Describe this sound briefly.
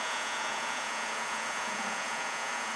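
Steady electrical hum and hiss from a warmed-up 1949 Emerson 611 vacuum-tube television set, a buzz made of many evenly spaced tones with no other events.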